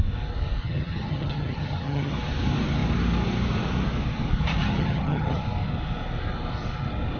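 Steady urban road traffic: cars and motorcycles running at a busy junction, a continuous low rumble.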